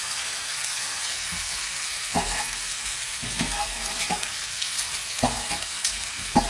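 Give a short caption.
Steak sizzling steadily in a hot frying pan, with irregular knocks of a knife cutting meat on a wooden cutting board.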